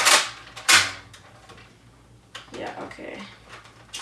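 Nerf N-Strike Elite Crossbolt's plastic pump-action priming handle being worked. Two sharp clacks about a second apart, then quiet.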